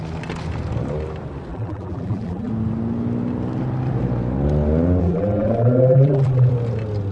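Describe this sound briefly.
A moving vehicle's engine running, its pitch rising and falling several times over rolling and wind noise. A few sharp clicks follow later.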